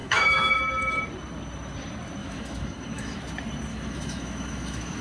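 CAF tram rolling slowly into the stop with a low, steady rumble. About a third of a second in, a bell-like chime rings once, fading over about a second: the tram's warning bell.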